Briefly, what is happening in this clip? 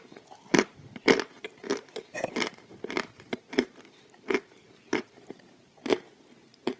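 Crisp wafer sheets bitten and chewed close to the microphone.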